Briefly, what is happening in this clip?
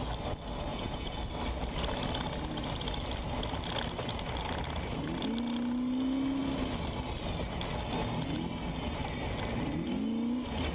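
Competition safari car's engine heard from inside the cabin while driving, with constant engine and road noise.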